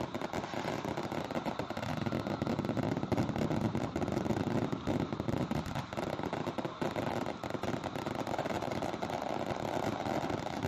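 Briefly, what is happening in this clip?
Consumer fireworks going off in a continuous barrage: a dense, unbroken stream of rapid pops, bangs and crackling from multiple shots firing at once, like a finale.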